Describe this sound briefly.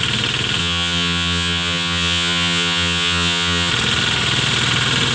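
Small Bullet tractor's engine running steadily as it drives a soybean reaper through the standing crop.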